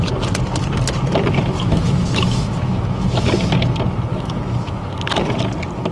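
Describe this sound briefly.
Rain pattering on a car's roof and windows, heard from inside the cabin as scattered light ticks over a steady low hum.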